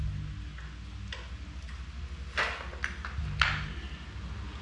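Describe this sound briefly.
Hand tools clinking on a go-kart's metal frame and parts: scattered sharp metallic clicks and taps.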